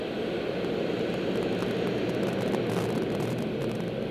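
Steady low rumble heard from inside a car's cabin, with a few faint ticks about halfway through.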